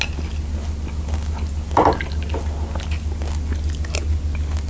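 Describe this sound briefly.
Close-up chewing and crunching of Vector cereal in milk.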